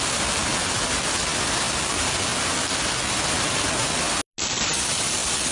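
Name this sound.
rain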